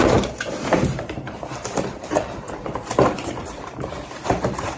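Cardboard packaging and metal detector parts being handled in an open box: irregular rustling with a few light knocks.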